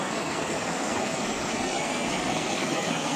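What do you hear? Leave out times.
River water rushing over rocks in shallow rapids.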